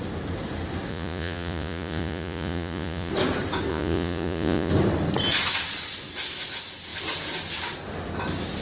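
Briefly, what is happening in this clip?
A steady low rumble.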